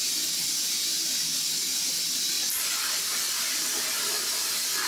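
Plasma cutter torch on an ArcDroid CNC robot hissing steadily with its compressed-air flow, then lighting its arc and cutting into metal plate; a brief sharper hiss about three seconds in marks the arc starting.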